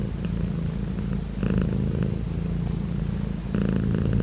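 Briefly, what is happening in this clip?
Domestic cat purring steadily while being stroked.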